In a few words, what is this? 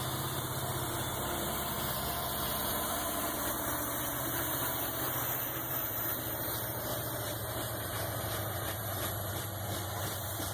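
freight train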